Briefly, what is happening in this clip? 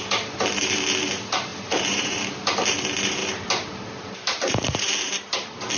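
Hand tools worked on the sheet metal of a car's A-pillar during dent repair.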